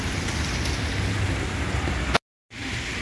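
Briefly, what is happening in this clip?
Street noise with wind buffeting the microphone and a low traffic rumble.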